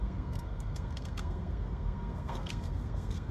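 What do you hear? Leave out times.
Scissors cutting paper: about five separate, irregularly spaced snips, over a steady low hum.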